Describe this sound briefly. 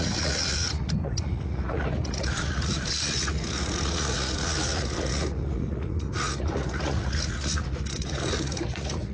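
Spinning reel being cranked against a heavily bent rod with a fish on: irregular whirring and clicking from the reel's gears, with a low steady hum underneath. A few sharp knocks stand out.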